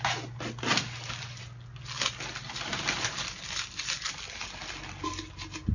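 Clear plastic tape being peeled off the lid of a plastic coin bank and crumpled in the hands: a run of irregular crinkling and rasping. A faint steady hum sits under it, and a short low thump comes near the end.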